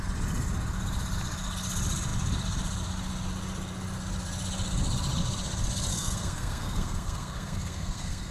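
Outdoor ambience: a steady low rumble with a faint hiss over it and no distinct events.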